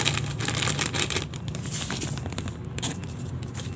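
Rapid crinkling and crackling of a plastic seasoning packet as MSG is shaken out over raw milkfish slices, thinning out toward the end.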